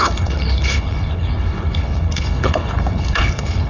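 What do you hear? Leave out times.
A pot of curry cooking over a fire on a clay stove while a ladle stirs it: a steady low rumble.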